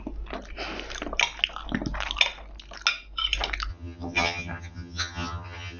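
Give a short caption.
Metal knife and fork clinking and scraping on a ceramic plate in many irregular strokes as food is cut, picked up close by a clip-on microphone, with quieter chewing between.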